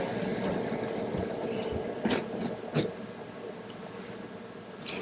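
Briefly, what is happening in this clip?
Carpet being handled and rubbed against the floor as it is fitted, with a few sharp clicks and knocks.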